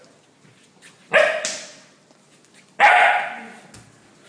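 Weimaraner puppy barking twice, about a second and a half apart.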